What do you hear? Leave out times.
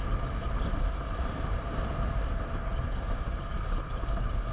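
Hero XPulse 200's single-cylinder engine running at a fairly steady speed while the bike is ridden off-road, over a heavy low rumble.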